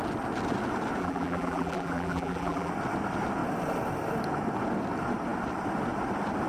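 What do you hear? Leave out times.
Steady rushing wind and tyre noise on a bicycle-mounted camera's microphone while riding along a road.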